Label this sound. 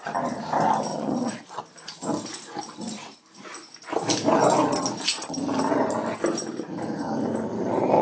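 dog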